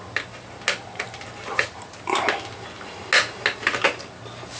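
Small screwdriver backing a screw out of a Mac Pro's aluminium optical-drive carrier: scattered light metal clicks and scrapes, with one sharper click about three seconds in.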